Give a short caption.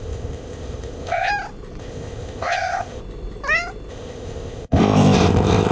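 A string of different animals' calls cut one after another.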